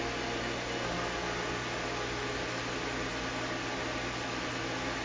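Steady background hum and hiss with no events: room tone.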